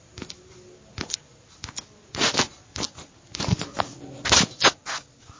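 A run of short scrapes and clicks, about a dozen over four seconds, the loudest a sharp crack about three-quarters of the way in.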